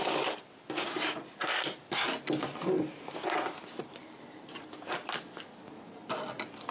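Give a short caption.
Stiff paper pages of a handmade accordion journal being pulled out and handled: irregular rustling and rubbing.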